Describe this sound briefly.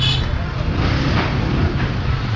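City street traffic and wind on the microphone of a bicycle-mounted camera while riding through traffic, a loud, steady rush.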